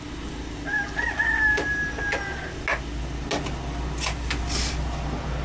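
A rooster crows once, one long call starting about a second in. Sharp clinks and scrapes of metal spoons against a steel plate follow; two of these clinks are the loudest sounds.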